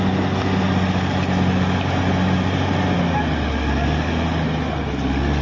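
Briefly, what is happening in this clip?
Caterpillar D6R XL bulldozer's diesel engine running steadily while working.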